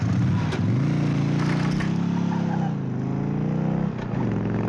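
Harley-Davidson Electra Glide V-twin motorcycle engine revving hard as the bike pulls away. Its pitch climbs, dips once midway, climbs again and holds, then falls away sharply near the end.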